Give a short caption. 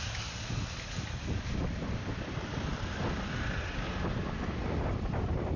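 Wind rushing over the microphone of a camera on a moving bicycle, a steady low rumble.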